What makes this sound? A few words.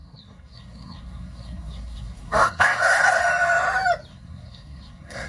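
rooster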